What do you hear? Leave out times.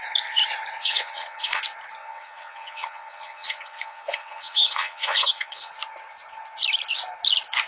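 Irregular short, high-pitched rustles and crinkles of album pages and packaging being handled, over a faint steady whine.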